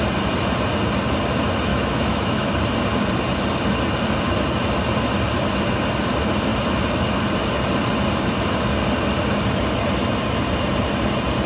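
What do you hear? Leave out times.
Steady whoosh of a Skoda Fabia's cabin heater blower running, with the engine idling underneath. The owner blames a poor thermostat for the heating being weak.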